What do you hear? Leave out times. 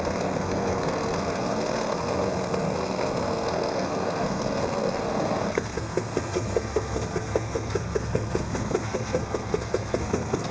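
Old engine running steadily.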